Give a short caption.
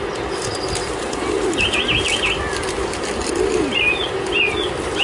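Wild birds calling over a steady outdoor background hiss.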